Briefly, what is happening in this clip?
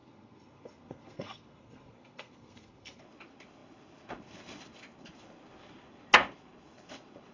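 Boards being unloaded and handled: scattered light knocks.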